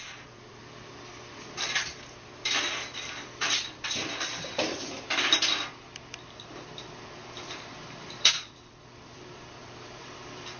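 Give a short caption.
A small plastic toy batted by a cat, skidding and clattering against the hard bathtub floor and sides.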